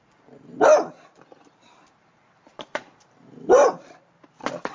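American Staffordshire terrier barking twice, about three seconds apart, with a few short clicks between the barks.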